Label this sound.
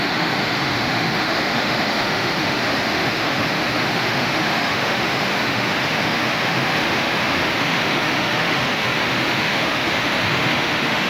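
waterfall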